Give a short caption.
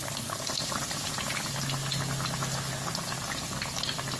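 Battered banana pieces deep-frying in hot oil in a wok: a steady sizzle with many small crackles and pops.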